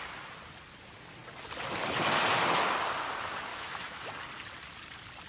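Ocean surf: a wave breaking and washing in, swelling to its loudest about two to three seconds in, then slowly falling away.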